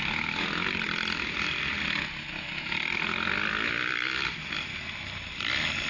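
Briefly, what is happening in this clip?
Motocross bikes' engines revving as they ride past through a dirt-track corner, rising and falling in pitch.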